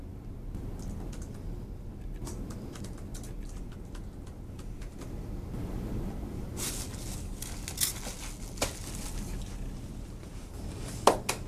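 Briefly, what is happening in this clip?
Room tone with a steady low hum, broken by scattered small clicks and ticks.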